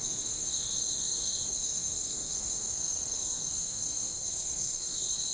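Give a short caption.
Insect chorus: a steady, high-pitched chirring.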